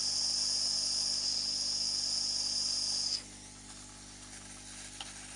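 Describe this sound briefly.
Aoyue 968A+ hot air rework gun blowing onto a melting ice cube.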